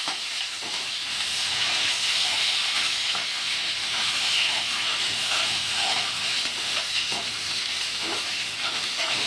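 Freshly added sliced onions sizzling steadily in hot mustard oil in a kadhai, with a metal spatula stirring and scraping against the pan now and then.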